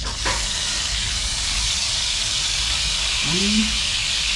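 Trout fillets frying in olive oil and butter in a hot cast-iron skillet; about half a second in, the sizzle flares to a loud, steady hiss as lemon juice is squeezed onto the fish and the hot pan.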